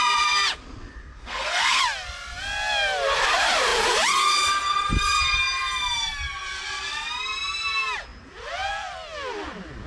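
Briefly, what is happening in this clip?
FPV quadcopter's XNova 2204 2300kv brushless motors and HQProp 5.1-inch three-blade props whining in bursts. The pitch swoops up and down with each change of throttle.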